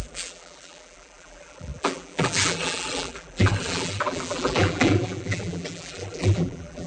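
A glass refrigerator shelf with plastic trim is slid into its rails and knocked into place. There are a few sharp knocks, then a longer stretch of scraping and clunking about halfway through.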